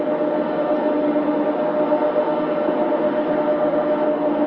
Unnamed Road, Coppenbrügge, Germany WIND POWER TURBINE - SOUNDS OF WIND POWER TURBINE
Wind Power Plants Recordings in Coppenbrügge.
ZOOM H4n PRO Recorder
Shotgun Microphone